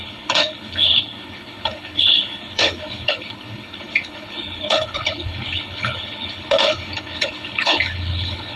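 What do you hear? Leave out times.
Wire whisk stirring soaked tapioca pearls into milk in a glass bowl, its wires clicking and tapping irregularly against the glass.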